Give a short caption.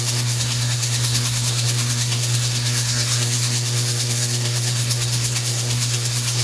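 Small model steam engine running on steam from a mini boiler, the steam hissing and chuffing in quick, even beats as the steam valve is opened. It sets off suddenly and settles into a fast, steady run, over a steady low hum.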